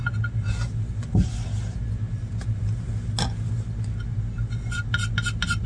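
Underglaze pencil scratching on a bisque-fired ceramic plate, faint, breaking into a run of short, quick strokes near the end. A single thump comes about a second in, and a sharp click a couple of seconds later.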